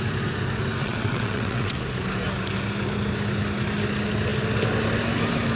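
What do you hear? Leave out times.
The Kubota M7171's 6.1-litre four-cylinder diesel engine runs steadily, its revs lifting slightly and dropping back several times. A few faint clicks are heard over it.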